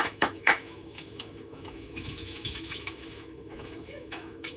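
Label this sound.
clapping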